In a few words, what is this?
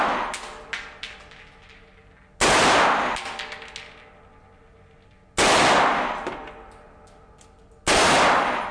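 submachine gun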